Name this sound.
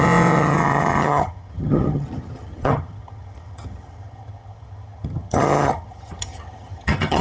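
desoldering gun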